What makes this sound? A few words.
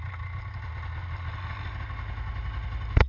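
snowmobile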